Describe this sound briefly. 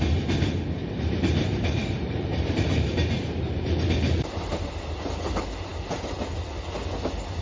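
Model train running along its track.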